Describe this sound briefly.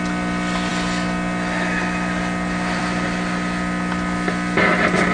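PYE 39HC valve shortwave receiver humming steadily through its speaker, a mains hum with a stack of evenly spaced tones and no station coming through: the symptom of the fault in the set.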